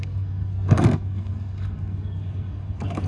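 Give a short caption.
Small plastic toy vehicles knocking and clattering against a cut-open plastic bottle as they are picked up and dropped in: several separate sharp knocks, spread out over a steady low hum.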